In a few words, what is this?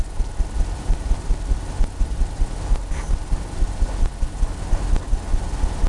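paintbrush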